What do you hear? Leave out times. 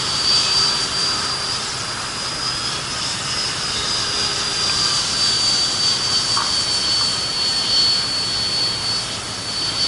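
Small radio-control model plane flying overhead. Its motor makes a thin, high whine that wavers slightly in pitch and slowly fades as the plane moves off.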